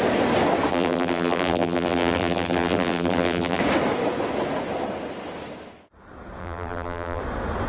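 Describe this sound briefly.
Freight cars of a long mixed freight train rolling past at track speed: a steady noise of steel wheels on rails with faint repeated clicks.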